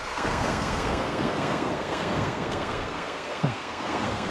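Sea surf washing and breaking over seaweed-covered rocks, with wind buffeting the microphone. A brief low thump comes about three and a half seconds in.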